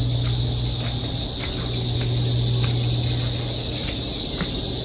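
Steady high-pitched drone of insects, with faint regular footsteps on a paved path.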